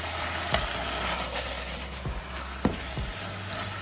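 Fishcake pieces sizzling in a sticky sweet-and-sour caramel sauce in a small saucepan, with a steady hiss and a few sharp clicks of chopsticks against the pan as they are stirred.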